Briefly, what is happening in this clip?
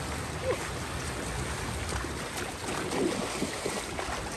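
Water flowing steadily with an even rushing noise.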